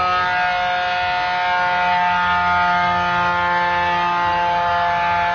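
Fish-calling loudspeaker playing a steady droning tone with many overtones, used to draw fish to the bait.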